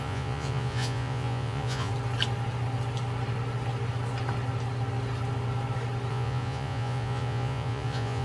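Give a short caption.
A steady low machine hum, over which a spatula scrapes and clicks against a non-stick frying pan as chicken pieces are stirred.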